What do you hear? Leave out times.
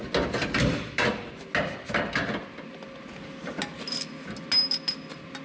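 Metal lower-link skid bracket and hand tools clanking and knocking against the truck's frame in short, irregular strikes as the bracket is fitted up for bolting.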